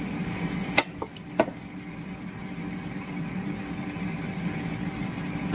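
Wooden spoon stirring dumplings and vegetables in a square copper-coloured pan, knocking sharply against the pan a few times about half a second in and in a quick run of four knocks near the end, over a steady hum.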